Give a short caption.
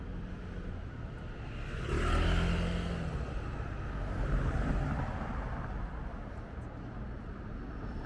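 Steady city street traffic.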